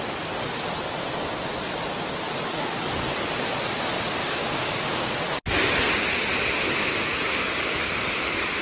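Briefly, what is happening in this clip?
Waterfall cascading over rocks into a pool: a steady rush of falling water.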